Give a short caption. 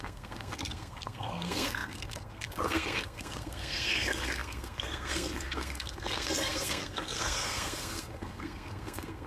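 Several people eating steamed monkfish with bean sprouts: chewing and slurping, with chopsticks clicking against plates and bowls, over a low steady rumble.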